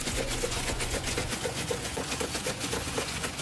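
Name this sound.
paper bag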